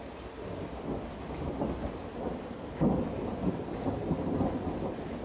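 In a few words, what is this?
thunder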